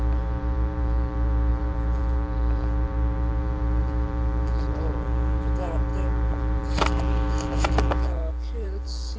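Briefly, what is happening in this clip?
Loud steady electrical mains hum, a buzz with many evenly spaced overtones, on the webcam recording.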